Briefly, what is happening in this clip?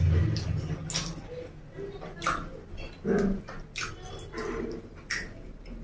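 Close-miked wet chewing and lip smacks of a person eating egg curry and puri by hand, with scattered sharp clicks and squishes.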